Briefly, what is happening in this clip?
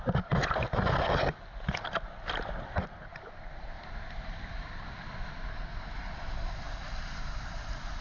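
Whitewater of McDonald Falls rushing and splashing in a steady roar of noise, heard close from water level.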